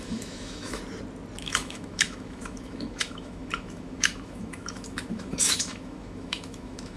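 Close-up eating sounds of a person biting and chewing spicy crayfish tails: a scattered series of short, crisp clicks and smacks, the loudest about five and a half seconds in.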